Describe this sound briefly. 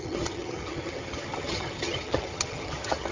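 Wood fire crackling under a cooking cauldron.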